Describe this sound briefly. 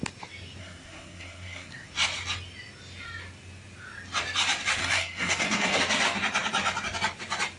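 Flat paintbrush scrubbing acrylic paint onto canvas.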